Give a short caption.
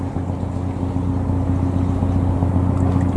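A steady low engine hum.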